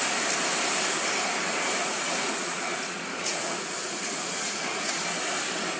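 Steady, loud machine noise in a metalworking workshop: an even rushing hiss with a faint constant whine, cut in and out abruptly.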